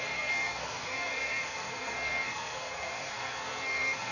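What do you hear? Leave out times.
Hand-held hair dryer running steadily with a thin high whine over its blowing, pushing wet acrylic paint outward across a canvas.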